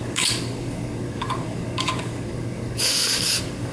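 A white plastic T-handle corkscrew being handled and taken apart, giving a few faint plastic clicks. A short hissing rush comes about three seconds in.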